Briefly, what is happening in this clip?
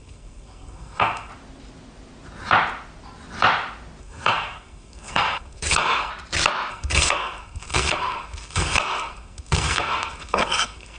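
Kitchen knife cutting vegetables against a wooden cutting board.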